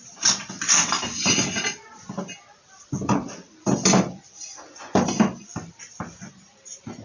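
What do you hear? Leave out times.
Metal ceiling fan motor parts (the housing cover, rotor and shaft with its bearing) clanking and knocking as they are handled and set down, about ten separate knocks at uneven intervals.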